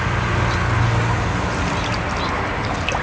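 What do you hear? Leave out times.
Ducklings peeping in short, high, repeated calls, with small splashes and dabbling as they paddle in water in a metal basin. A low steady hum runs underneath.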